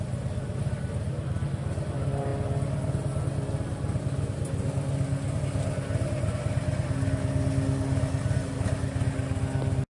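Harley-Davidson V-twin motorcycle engine idling steadily close by, a low even pulsing, until the sound cuts off suddenly near the end.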